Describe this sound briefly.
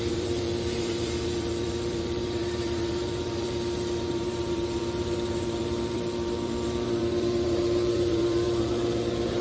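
Hydraulic power unit of a scrap metal baler running, its electric motors and pumps giving a steady hum with a held whine.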